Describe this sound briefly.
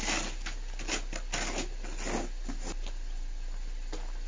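Two plastic snow shovels scraping and pushing snow across a paved driveway.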